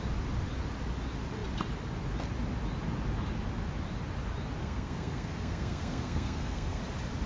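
Steady outdoor noise, mostly wind on the microphone, with two faint knocks a little over one and a half seconds in.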